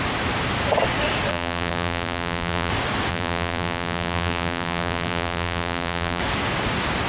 種瓜路, 桃米里 Puli Township - Frogs chirping
Various types of frogs chirping
Zoom H2n MS+ XY
Nantou County, Taiwan